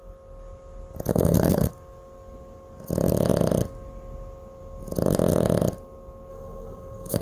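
Sleeping Chihuahua snoring: four loud snores about two seconds apart, each lasting under a second.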